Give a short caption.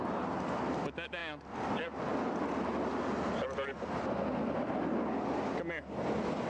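Steady roar of highway traffic passing close by, with snatches of indistinct talking now and then.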